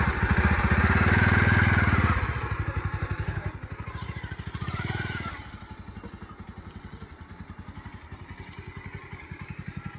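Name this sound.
motorcycle engine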